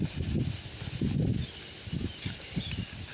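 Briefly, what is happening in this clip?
Small birds chirping in short, high falling notes.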